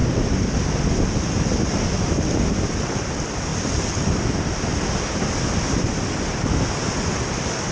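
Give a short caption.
Steady roar of the Colorado River's Hance Rapid whitewater, heard from inside the rapid aboard a raft, with wind buffeting the microphone.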